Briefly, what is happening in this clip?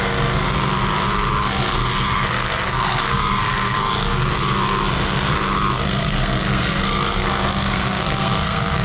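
Cordless electric dog-grooming clipper running with a steady hum as it trims a dog's coat.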